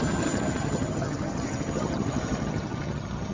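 Helicopter flying, its rotor beating rapidly under a thin high turbine whine, slowly fading. A sharp knock comes near the end.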